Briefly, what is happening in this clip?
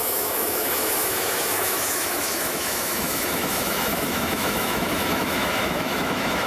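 Class 242 electric locomotive hauling a long train of tank wagons past close by. The wheels give a steady rolling rush.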